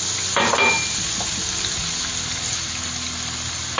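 Melted margarine sizzling steadily in a frying pan as semolina goes in to be roasted, with two sharp clinks about half a second in and two more near the end.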